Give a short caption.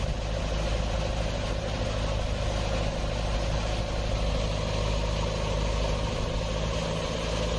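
Diesel engine of a JCB 3DX backhoe loader idling steadily, with no revving.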